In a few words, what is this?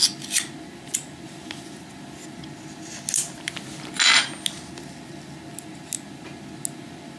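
lock cylinder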